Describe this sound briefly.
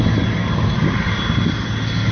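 HŽ series 7121 diesel multiple unit approaching and passing.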